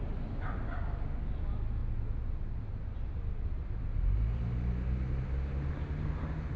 下埤公園, Taipei City - Sitting in the park
Near the airport noise, Traffic Sound, Dogs barking
Zhongshan District, Taipei City, Taiwan, 3 April 2014, ~13:00